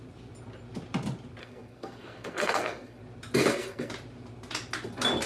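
Pots and utensils clattering as they are handled at a kitchen sink: a few knocks and a short scrape, with the sharpest clank a little past halfway.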